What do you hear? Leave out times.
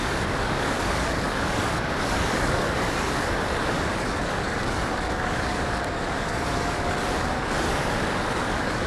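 Onboard audio of a Scorpion electric ducted-fan RC jet in flight: steady rushing wind noise with the fan's faint whine drifting up and down in pitch.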